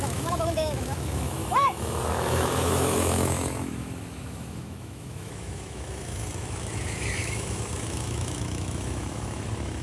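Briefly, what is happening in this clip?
Small go-kart engines running as karts lap the track, the sound swelling as a kart passes close.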